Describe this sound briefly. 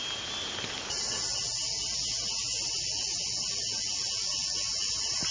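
Rainforest insects droning.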